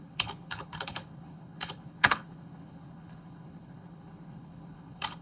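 Keystrokes on a computer keyboard as a login password is typed: a handful of separate key clicks over the first two and a half seconds, one louder than the rest, then a pause and a single click near the end.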